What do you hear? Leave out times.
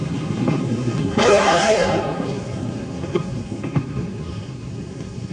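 Steam train's goods wagons rumbling past, wheels clicking over the rail joints.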